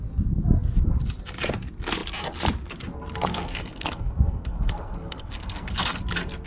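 Crinkling and rustling of packaging being handled, with scattered irregular clicks and knocks.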